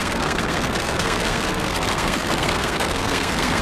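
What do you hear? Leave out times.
Steady rush of wind on the microphone mixed with the road noise of a moving vehicle, without a break.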